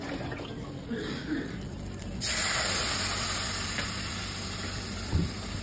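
Spice paste frying in hot oil in an aluminium pot: a sizzle starts suddenly about two and a half seconds in and slowly dies down. A metal spatula knocks against the pot a few times near the end.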